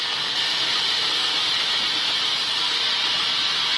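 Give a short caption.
Large vertical band saw running and ripping a rain tree log lengthwise: a loud, steady, even rushing noise from the blade and wood with no breaks.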